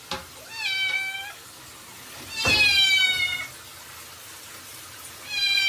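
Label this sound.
cat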